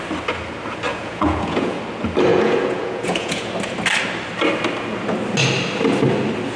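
Giant panda cub's claws clicking and scraping on the wooden planks of its box as it climbs up the wall: irregular clicks and knocks, the loudest about two and a half seconds in.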